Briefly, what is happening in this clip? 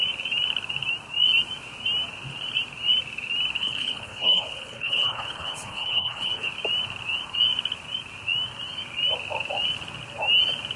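Night chorus of frogs and crickets: many overlapping high chirps merging into a steady, unbroken shrill.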